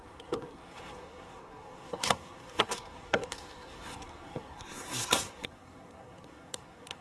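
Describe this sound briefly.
Irregular wooden knocks, taps and scrapes from hand work on pole rails.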